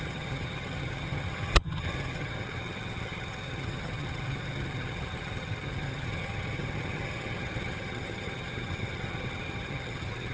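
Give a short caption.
Light aircraft's piston engine and propeller running steadily at takeoff power through the takeoff roll and climb-out, heard from inside the cockpit as a constant drone.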